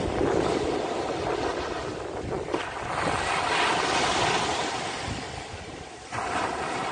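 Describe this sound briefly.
Small waves breaking on a sandy beach and washing up the shore. The surf rises and falls again and again as each wave comes in and drains back.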